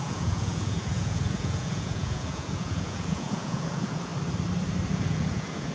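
Steady rushing outdoor background noise with a low rumble underneath, unchanging throughout, with no distinct calls or knocks.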